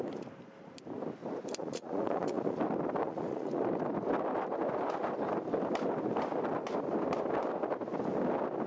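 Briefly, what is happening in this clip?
Wind buffeting the camera microphone.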